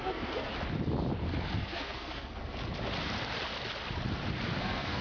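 Wind buffeting the microphone over sea water washing around a moving sailing yacht: a steady rushing noise with no clear tones or knocks.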